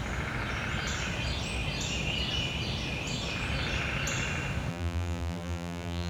Soundscapes > Nature
Field Recording. Woods in North Georgia, United States. Birds chattering. Woodpecker. Recorded on April 7th, 2025 with iPhone 11, version 16.2 using Voice Memos application. No additional devices used in recording, no microphones, mufflers, etc. No editing, No modifications, Pure sound, Pure nature. Low rumbling white noise, distant but feint ambiance of traffic--but doesn't really take away from the relaxing vibe of the grove.